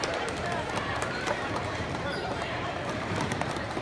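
Crowd voices chattering, with a few sharp clicks and clatters of plastic sport-stacking cups being stacked and set down on the mat.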